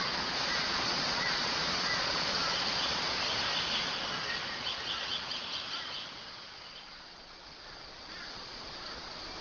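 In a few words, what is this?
water splashing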